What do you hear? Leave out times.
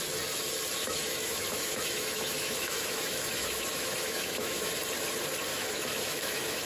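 Steady sizzle of tomato frying in oil in a pressure cooker pot as handfuls of chopped vegetables are tipped in, with a few light knocks.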